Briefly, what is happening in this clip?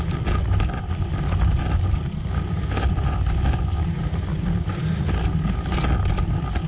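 Wind buffeting the microphone on a fast road-bike descent, a steady low rushing noise with the tyres rumbling on rough, cracked asphalt.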